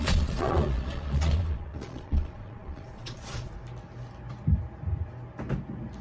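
Rummaging through a closet: a burst of shuffling and scraping in the first second or two, then a few separate light knocks and bumps as things are moved about.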